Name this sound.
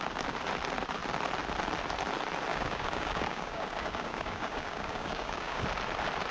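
rain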